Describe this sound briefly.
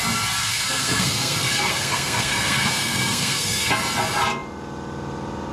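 Compressed air from an air blow gun hissing into a stump grinder's fuel tank, blowing debris back out through the fuel outlet.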